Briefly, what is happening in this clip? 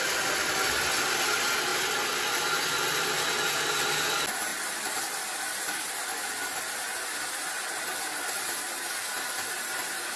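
Horizontal band sawmill with a 4 HP electric motor, running with its band blade cutting through a wood log. The cutting makes a steady hiss.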